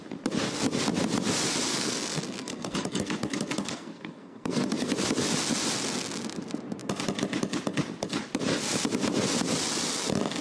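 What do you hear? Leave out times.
Hallmark Fireworks Organised Chaos 174-shot compound firework cake firing: dense, rapid volleys of shots and bursts.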